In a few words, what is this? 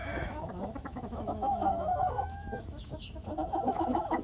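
chicken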